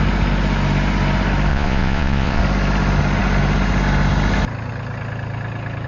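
Kubota LX2610's 26-horsepower diesel engine running steadily at idle close up; a little under four and a half seconds in, the sound drops suddenly to a quieter, steady idle.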